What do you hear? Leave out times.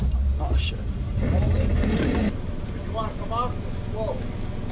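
Jeep engine running under load as it crawls over rock.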